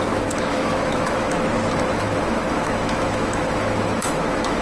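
Computer keyboard keystrokes: sharp, irregular clicks as a search phrase is typed, the loudest a little past four seconds in, over a steady low hum.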